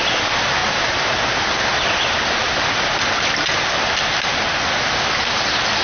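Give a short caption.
Steady outdoor stream hiss around an angler wading in the water.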